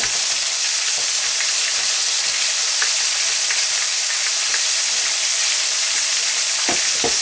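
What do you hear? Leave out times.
Cooking oil in a wok sizzling, growing steadily louder as it heats up for deep-frying. A few light clicks of a fork against a glass mixing bowl are scattered through it.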